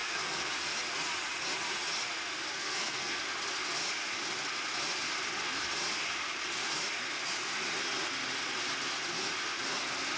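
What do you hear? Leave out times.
A full field of two-stroke motocross bikes running together at the starting gate, many engines revving at once in a dense, steady drone.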